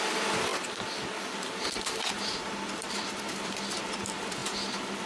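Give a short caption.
Small metal parts clinking and tapping as a stainless hose clamp and a short steel tube are handled and fitted onto an angle grinder's head.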